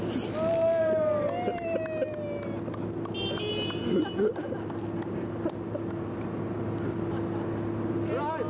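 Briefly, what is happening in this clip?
Steady engine drone of the crane lowering the steel schooner's hull into the water.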